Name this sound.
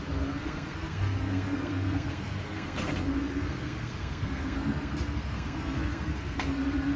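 motor hum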